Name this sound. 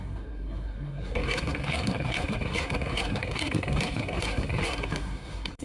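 sewing machine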